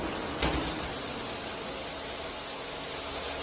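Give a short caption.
Knuckle-crane recycling truck running, its engine and crane hydraulics giving a steady hum with a faint whine.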